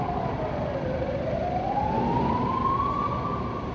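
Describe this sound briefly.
An emergency vehicle siren wailing in slow sweeps.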